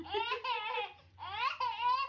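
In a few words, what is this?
toddler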